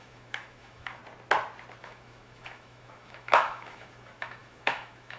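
Sharp plastic clicks and knocks as a fabric seat cushion is fitted onto a Fisher-Price infant-to-toddler rocker's plastic frame, about six in all, the loudest about one and a half and three and a half seconds in.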